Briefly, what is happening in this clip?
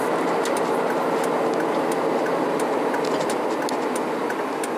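Steady cab noise of a 2006 Dodge Ram 2500 cruising on the highway.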